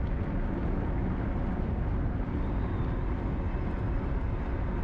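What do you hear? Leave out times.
Steady rush of wind buffeting the microphone of a camera riding on a moving e-bike.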